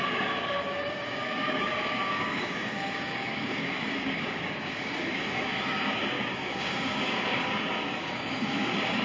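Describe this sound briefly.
Hitachi Class 800 train running past along the platform.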